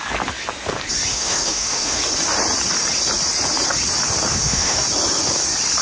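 A hiker's footsteps along a trail; about half a second in, a steady high-pitched insect buzz starts abruptly and carries on over the steps.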